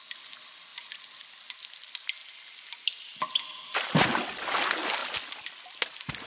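Water dripping and trickling: many sharp drips over a steady watery hiss, with a faint steady tone underneath, swelling louder a little past halfway.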